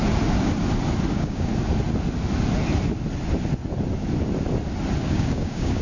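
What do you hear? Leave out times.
Ocean surf breaking and washing up the beach, a steady loud rush with wind buffeting the microphone.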